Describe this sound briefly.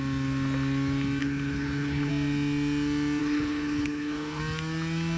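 Portable fire-sport pump's engine running flat out, pumping water into the hose line.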